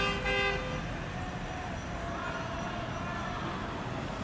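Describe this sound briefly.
Vehicle horn honking over steady road-traffic noise.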